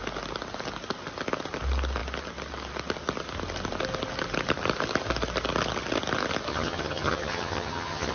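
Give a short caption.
Heavy rain falling, with dense drops pattering on the umbrella held over the microphone. A low rumble comes and goes underneath.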